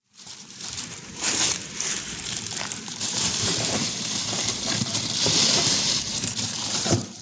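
Plastic bags rustling and crinkling as a hand rummages through bagged food in a freezer, with a knock near the end.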